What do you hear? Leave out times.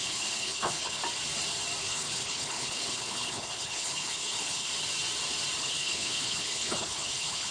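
Large vertical band saw running and cutting through timber: a steady high hiss from the blade, with faint machine hum beneath and three brief sharp clicks spread through it.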